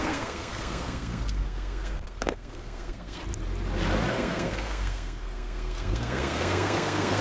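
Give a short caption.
Subaru Forester's flat-four engine revving up and dropping back several times as the stuck car's wheels spin in a muddy rut.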